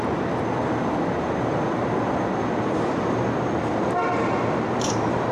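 Steady city street traffic noise, with a brief car horn toot about four seconds in and a short high hiss just after it.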